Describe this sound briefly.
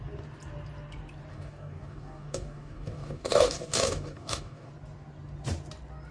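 Kitchen knife cutting through small fish and knocking on a wooden cutting board.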